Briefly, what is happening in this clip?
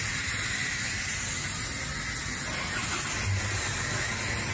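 Aerosol spray-paint can with a clip-on trigger handle spraying primer in long continuous hissing passes.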